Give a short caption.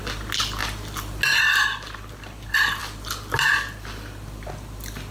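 Close-up chewing of crisp fresh raw vegetables with pork larb.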